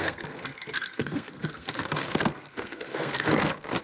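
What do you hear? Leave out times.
Cardboard box and its bubble-wrap packing being pulled open and handled by hand: irregular crackling, crinkling and rustling, with a few sharper cracks.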